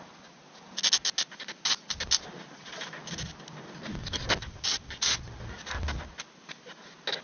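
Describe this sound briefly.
Hands-on metal shop work.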